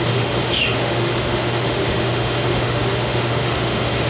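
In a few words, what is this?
budgerigar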